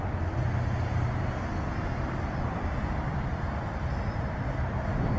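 Gusty wind buffeting the camera microphone: a low, fluttering rumble.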